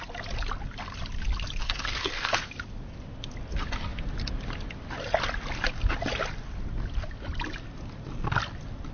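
Shovel blade churning through muddy water in a flooded pit: irregular sloshing and splashing, with a few sharp clicks.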